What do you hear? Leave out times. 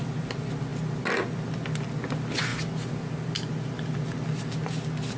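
Small metallic clicks and scrapes of a screwdriver and fingers working on a brass mortise lock cylinder as its cam screws are taken out.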